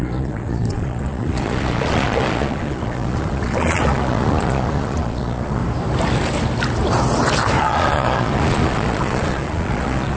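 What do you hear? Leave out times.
Seawater lapping and sloshing close to a phone held at the surface by a swimmer.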